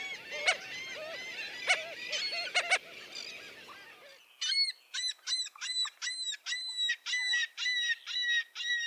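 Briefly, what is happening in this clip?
Laughing gulls calling.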